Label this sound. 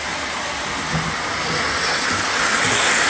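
model train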